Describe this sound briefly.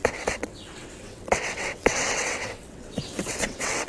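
Cat chewing food from the floor.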